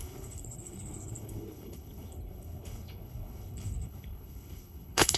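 A slingshot fired with a sharp, loud snap near the end, the band and pouch releasing the shot at a dove in the trees. Before it, faint high bird chirps over low outdoor rumble.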